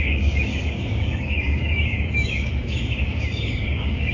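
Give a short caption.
Early-morning dawn chorus: many songbirds singing at once, with dense overlapping high-pitched calls that never let up, over a steady low rumble.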